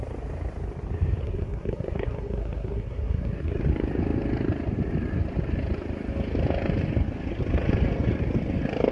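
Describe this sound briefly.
An airplane passing low overhead.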